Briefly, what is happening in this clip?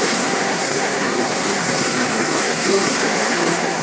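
Fortune VTurn 26 II CNC turning center running: a steady machine hum with several steady tones, and whining tones that rise and fall in places.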